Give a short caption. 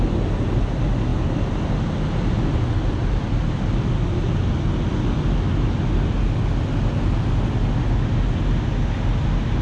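Semi-truck's diesel engine running at low speed with a steady low hum, plus road and wind noise.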